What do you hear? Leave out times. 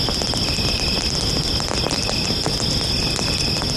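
Campfire crackling with irregular sharp pops, over a steady high-pitched chirr of insects.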